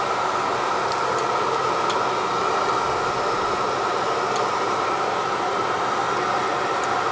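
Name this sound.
stove burner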